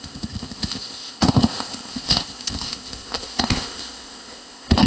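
Computer keyboard keystrokes: a quick run of light taps, then a few heavier single keystrokes spaced a second or so apart.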